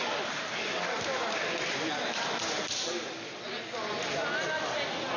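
Indistinct voices of onlookers talking and calling out in a sports hall, with a few sharp clicks at about one and two and a half seconds in.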